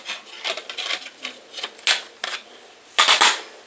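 Plastic CD jewel cases being handled: light rustling, a sharp click about two seconds in, and a louder clatter of clicks about three seconds in.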